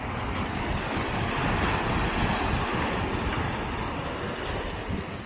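A gust of wind buffeting the microphone: a low, fluttering rumble under a rushing hiss that swells over about two seconds and dies away near the end.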